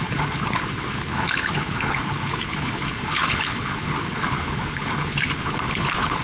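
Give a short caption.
Small fish splashing at the surface of still water as it is brought in on a fishing rod.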